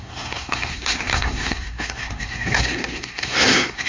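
Paper cash and envelopes rustling and crinkling as they are handled, with a few light clicks and taps in between and a longer rustle near the end.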